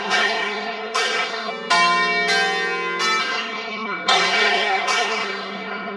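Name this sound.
church bells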